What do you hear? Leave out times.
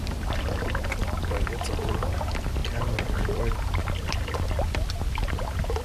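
Water lapping lightly against a boat hull, with scattered small clicks over a steady low rumble.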